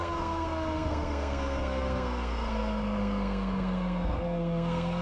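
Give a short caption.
Ferrari 488 GTB twin-turbo V8 heard at the tailpipes through a Fi Exhaust valvetronic catback with catless downpipes, driven on the road.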